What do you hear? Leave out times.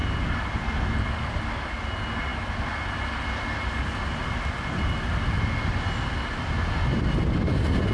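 Red diesel multiple unit approaching and passing close by: the diesel rumble grows louder as it nears, and a whine drops in pitch as it draws level.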